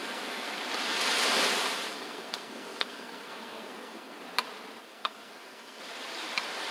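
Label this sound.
ocean waves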